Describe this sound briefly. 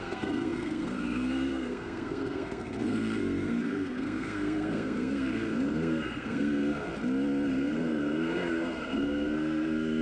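Yamaha YZ295 two-stroke dirt bike engine under hard riding, heard from a camera mounted on the bike.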